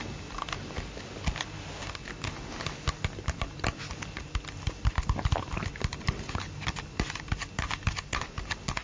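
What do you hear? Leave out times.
Fingertips tapping on the skin of a whole apple, close to the microphones.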